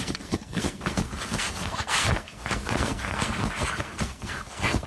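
A small dog scratching and digging at a duvet with its paws, the fabric rustling in quick, irregular strokes.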